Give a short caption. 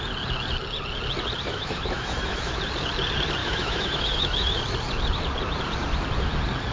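Radio-controlled buggy's motor and drivetrain whining at a high pitch that rises and falls as the throttle is worked, with wind rumbling on the microphone.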